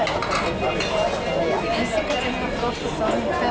'after sales gatherings': chit-chats around chess and jelen